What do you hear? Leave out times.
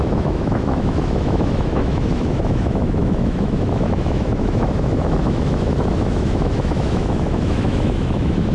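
Wind buffeting the microphone in a steady low rumble, over the wash of choppy lake water slapping against a concrete shoreline wall.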